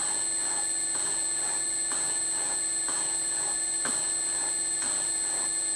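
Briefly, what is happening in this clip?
Bridgeport mill slotting head running.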